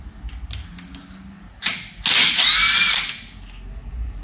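A handheld power drill motor runs for about a second, its pitch rising then falling, just after a short first burst.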